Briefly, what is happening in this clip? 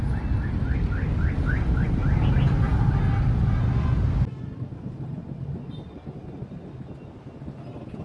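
Battery-powered plastic toy train running on its plastic track: a steady motor whir and wheel rattle.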